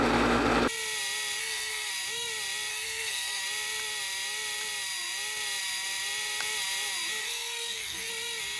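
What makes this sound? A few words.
bench grinder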